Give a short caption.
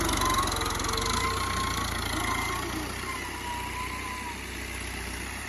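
Diesel farm tractor engine running as the tractor drives over a pile of chopped corn silage to pack it down.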